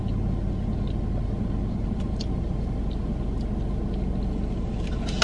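Steady low rumble of a car idling, heard from inside the cabin. There are a few faint clicks, and a sharper click near the end as a plastic fork digs into pie in a paper takeout box.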